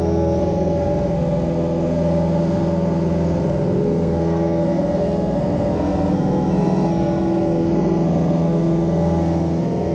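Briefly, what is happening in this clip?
Cessna 172 Skyhawk's piston engine and propeller running steadily in flight: a constant low drone made of several steady pitched tones, with no change in speed.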